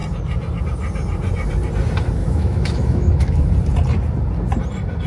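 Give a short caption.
A car's steady low hum of engine and tyre noise, heard from inside the cabin while driving.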